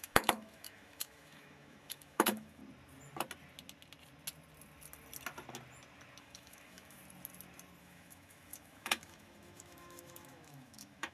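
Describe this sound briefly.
Makita MLT100 table saw rip fence being taken apart on a wooden workbench: its aluminium rail and locking head clink, rattle and knock.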